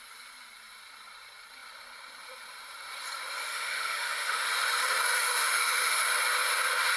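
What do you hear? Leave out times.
Light truck's engine working hard under load as it drives through deep mud.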